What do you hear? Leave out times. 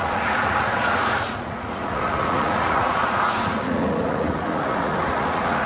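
Busy road traffic passing beneath, one vehicle after another in repeated swells of tyre and engine noise.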